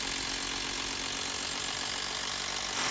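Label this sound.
impact driver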